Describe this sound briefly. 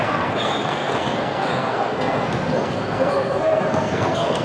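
Basketball being dribbled on a hardwood gym floor, amid voices of players and onlookers, all echoing in a large indoor hall.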